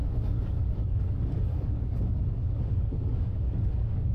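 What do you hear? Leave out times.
Inside the cab of a Class 47 diesel-electric locomotive on the move: its Sulzer V12 diesel engine running with a steady, loud low rumble, mixed with the running noise of the wheels on the rails.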